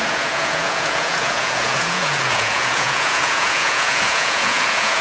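O scale model train running on its track, a steady rolling hiss and rumble from the wheels and motor with a faint steady hum.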